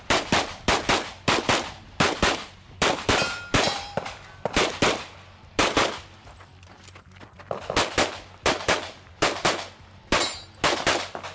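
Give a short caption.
Rapid fire from an open-division competition pistol during a timed practical-shooting run: about thirty sharp shots, mostly in quick pairs.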